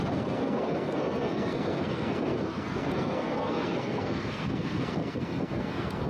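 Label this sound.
jet engine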